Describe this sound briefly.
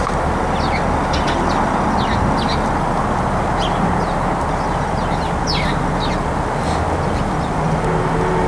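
Outdoor ambience: a steady hum of distant traffic with scattered short, high bird chirps throughout.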